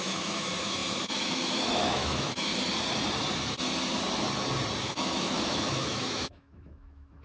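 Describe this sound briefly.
Cordless stick vacuum running steadily with a loud, even whoosh as its lit floor head is pushed over a wooden floor.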